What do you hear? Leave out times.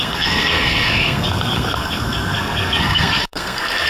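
Magnificent frigatebird breeding colony: many birds giving rapid rattling, chattering calls that overlap without a break.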